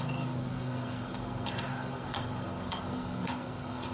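Light, irregular ticks, about seven of them roughly half a second apart, over a steady low hum.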